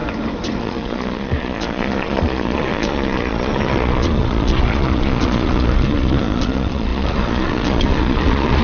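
Mountain bike rolling over dirt singletrack: a steady rumble of tyre and wind noise on the camera microphone, with scattered sharp clicks and rattles from the bike. The rumble grows louder about four seconds in.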